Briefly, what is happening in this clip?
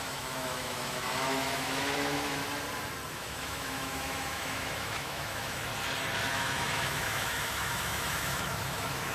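Homemade quadcopter crop-spraying drone hovering.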